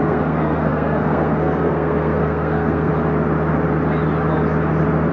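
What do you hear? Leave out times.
Agritech 1155 narrow tractor's engine running steadily while working a towed 500-litre sprayer, with a loud rushing noise from the sprayer over the engine hum.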